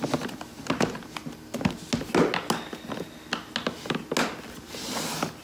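A hard plastic makeup case being handled and shifted, giving scattered clicks and knocks. The two loudest come about two and four seconds in.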